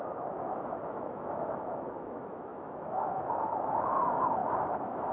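Snowfall ambience soundscape: a steady rushing noise that swells about two and a half seconds in, with a wavering whistle rising and falling over it.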